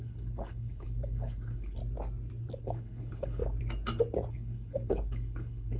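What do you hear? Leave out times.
Gulping and swallowing with small wet mouth clicks while drinking from a trimmed young coconut, over a steady low hum.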